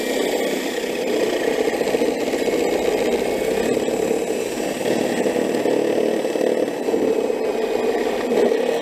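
Cordless drill running steadily under load, its bit wallowing out a drilled hole to enlarge it because the hole is not quite big enough.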